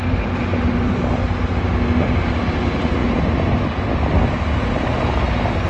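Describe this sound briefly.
Network Rail DR79401 rail grinder's engines running as it moves slowly by: a steady drone with a low hum held through it.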